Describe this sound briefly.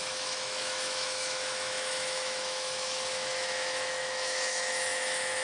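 Small electric pressure washer running under load, a steady motor whine over the hiss of the high-pressure jet spraying onto concrete.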